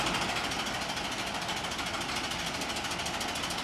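Small electric motor of a toy crane whirring steadily as it winds its hook back up.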